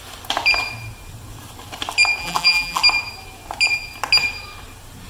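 NAPCO iSecure alarm system sounding short, high beeps in quick pairs, about seven in all, mixed with small plastic clicks as the wireless door/window sensors are opened and closed. Each beep is the system registering a zone being opened, which shows the sensors are enrolled.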